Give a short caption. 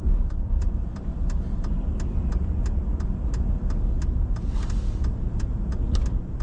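Car engine and road noise heard from inside the cabin while driving: a steady low rumble.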